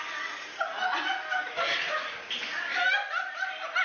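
Several women laughing together, bursts of chuckling and giggling that start about a second in.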